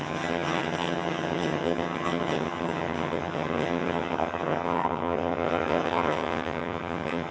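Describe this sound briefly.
Freight train wagons rolling past on the rails, wheels clicking over rail joints in a steady clickety-clack with rumbling noise.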